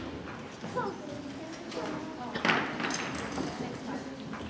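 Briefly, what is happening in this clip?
Murmur of a crowd in a gymnasium between band pieces, with scattered voices, knocks and shuffling of chairs, stands and instruments.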